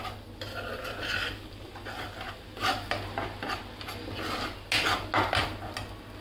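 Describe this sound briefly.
A steel spoon stirring and scraping thick curry paste around a nonstick wok, in irregular rasping strokes with a few sharper clicks of metal against the pan.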